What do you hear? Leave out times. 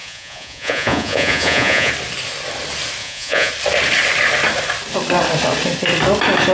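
A wooden spoon stirring raw rice that is sautéing in oil in an aluminium pot, with sizzling and the spoon scraping against the pot.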